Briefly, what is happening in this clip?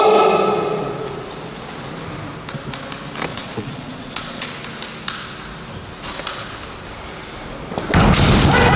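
Kendo fighters' kiai shouts echoing in a large hall.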